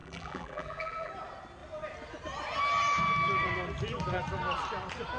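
Floorball game sounds in an echoing sports hall: players calling out to each other, with sharp clacks of sticks and the plastic ball and running feet on the court floor. The loudest sound is a held high call near the middle.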